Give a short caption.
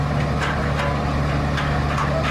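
Diesel engine of a crawler excavator-based hydraulic piling rig working under changing load as it drives its tracks up onto a low-loader trailer, its note stepping up and down several times.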